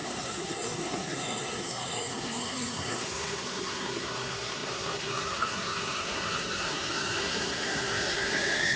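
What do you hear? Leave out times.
F-16 fighter's jet engine starting.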